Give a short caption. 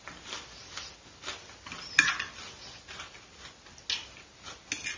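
A fork clinking and scraping against a plate in irregular taps.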